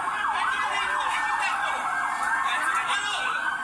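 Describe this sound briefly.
Emergency vehicle siren sounding loudly, a fast warble mixed with slower rising and falling sweeps.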